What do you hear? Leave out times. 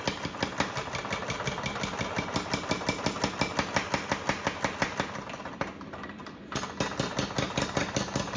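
25-pound Little Giant mechanical power hammer.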